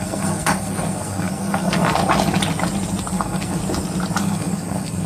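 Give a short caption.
Chicken curry bubbling at a boil in a pot while coconut paste is stirred in with a spatula.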